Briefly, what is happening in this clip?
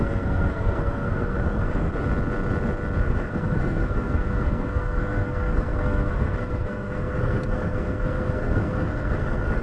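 Yamaha RX 100's two-stroke single-cylinder engine accelerating through the gears.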